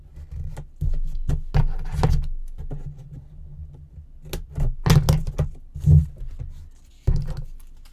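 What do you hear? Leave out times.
Paper and small craft tools handled on a tabletop: irregular taps, knocks and scrapes as sheets of patterned cardstock slide and tools are picked up and set down, with quieter stretches between.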